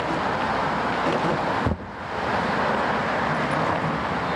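Steady rushing noise of road traffic and wind on the microphone, with one dull thump about two seconds in.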